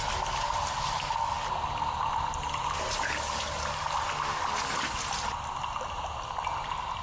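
Water running from a tap into a washbasin, with irregular splashing as hands cup the water onto a face; it fades out near the end.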